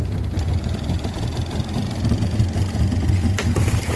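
Boat motor idling steadily, with a sharp splash about three and a half seconds in as a hooked flathead catfish is hauled thrashing out of the water.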